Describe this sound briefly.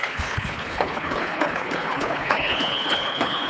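Many neighbours clapping from the surrounding balconies and windows: a steady, spread-out applause of countless hand claps, with voices calling out here and there.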